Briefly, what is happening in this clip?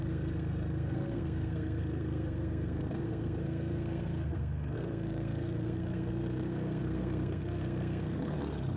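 Yamaha Raptor 700R quad's single-cylinder four-stroke engine running under way on a dirt trail, its pitch stepping up and down several times with throttle and gear changes.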